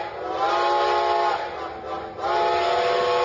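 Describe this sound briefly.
Budd RDC diesel rail car's air horn sounding a few short blasts, answered by Reading & Northern 2102's steam chime whistle in two long blasts with wavering pitch.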